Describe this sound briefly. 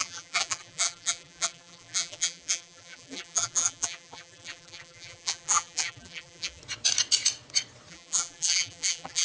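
Stock poured into a wide pan of raw ingredients, a faint hiss.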